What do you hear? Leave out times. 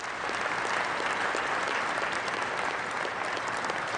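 Audience applauding.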